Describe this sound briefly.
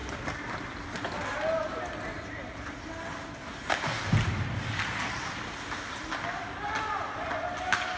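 Ice hockey play in a rink: skate blades scraping and carving on the ice, with sharp knocks of sticks and puck and a few heavier thuds.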